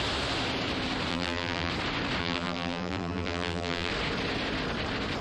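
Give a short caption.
Steady wind rush on the microphone at riding speed, over the Kawasaki Ninja 400's parallel-twin engine running underneath.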